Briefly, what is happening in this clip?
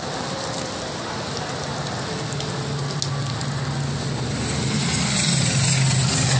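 Heavy rain falling steadily.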